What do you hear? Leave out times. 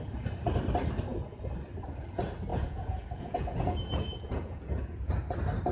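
WDM-3A diesel locomotive passing at speed.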